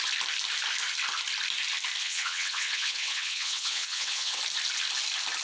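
Hot oil sizzling and crackling steadily around frozen mini hash browns as more pieces are laid into the pan.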